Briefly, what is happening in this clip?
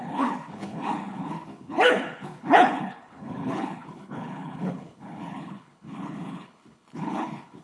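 A corgi and a German shepherd puppy playing tug of war with a rope toy.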